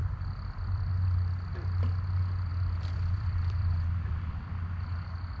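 Night insects trilling steadily at one high pitch, breaking off briefly twice, over a steady low hum. A few faint ticks and rustles of footsteps in brush.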